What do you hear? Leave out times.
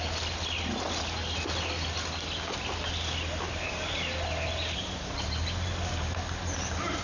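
Outdoor ambience of small birds chirping on and off over a low steady hum, with a couple of sharp clicks.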